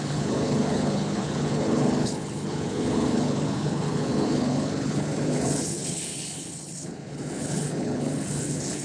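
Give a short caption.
Shoe-repair finishing machine running, its motor spinning sanding wheels on a long shaft with a steady low hum.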